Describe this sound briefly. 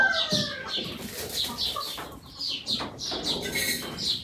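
Chickens clucking.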